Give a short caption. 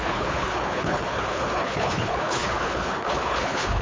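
Manual screen-printing press and squeegee being worked.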